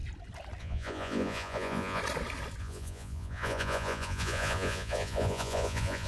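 A hooked rohu thrashing and splashing at the water's surface as it is reeled in, in two spells of rapid splashing, the second from about three and a half seconds in and louder.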